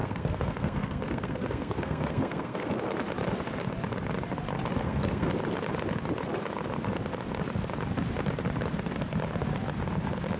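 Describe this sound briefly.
Aerial fireworks display: a dense, continuous barrage of overlapping bangs and crackling.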